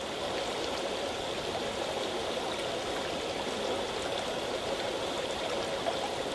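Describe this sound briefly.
A stream or river running.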